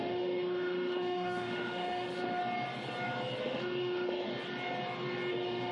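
Hydraulic press brake running, its hydraulic pump giving a steady hum with whining tones that shift in pitch every second or so.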